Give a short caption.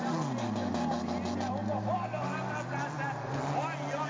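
Several folkrace cars racing on a dirt track, their engines revving up and down as they accelerate and lift off, several engine notes overlapping.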